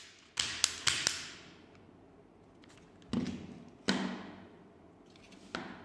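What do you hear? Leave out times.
Laser-cut plywood parts of a UGEARS Wolf-01 wooden model pistol being handled and fitted together: irregular sharp wooden clicks and knocks.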